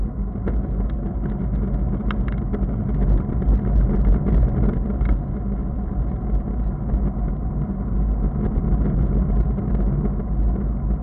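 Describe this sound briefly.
Steady rumbling wind and rolling noise of a bicycle ride on an asphalt road, picked up by a camera mounted on the bike.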